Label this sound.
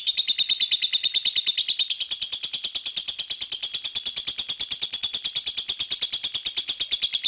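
lovebird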